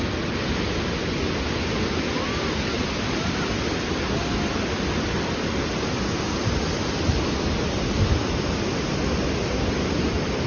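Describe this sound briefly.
Large waterfall plunging onto rock: a steady, loud rush of falling water.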